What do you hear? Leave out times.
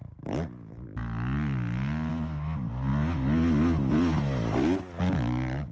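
Dirt bike engine revving up and down as it is ridden, its pitch rising and falling over and over.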